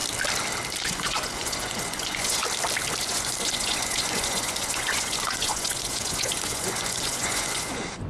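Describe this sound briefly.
Tap water running into a stainless-steel sink and splashing over a lotus root as it is rubbed clean by hand, with small knocks and splashes.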